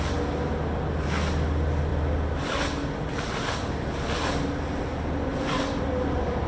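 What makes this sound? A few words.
trowel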